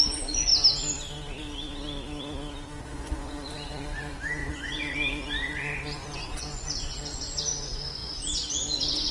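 Birds chirping in runs of short, quick high notes, over a steady low buzzing hum.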